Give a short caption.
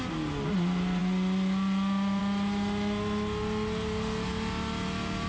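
Chevrolet Opala race car engine running hard under load.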